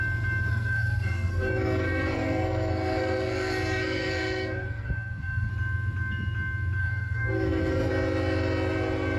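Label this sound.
train horn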